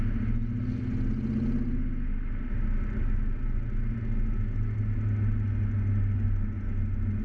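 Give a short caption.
Audi RS4 exhaust with the precats and resonator deleted, heard right at the tailpipe while driving. The engine runs steadily.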